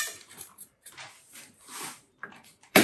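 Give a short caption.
Hammer driving a chisel against glazed ceramic wall tiles to chip them off, with sharp strikes, scraping and the clink of tile pieces.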